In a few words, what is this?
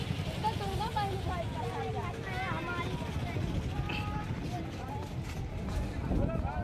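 vehicle engine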